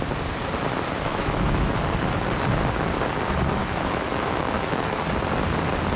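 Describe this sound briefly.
Heavy monsoon rain pouring steadily, a dense patter of drops hitting the ground and nearby surfaces.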